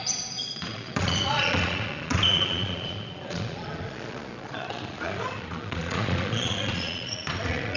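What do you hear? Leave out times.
Live basketball game sound in a large echoing gym: a basketball bouncing on the hardwood floor in repeated sharp knocks, short high-pitched sneaker squeaks, and players' voices calling out on the court.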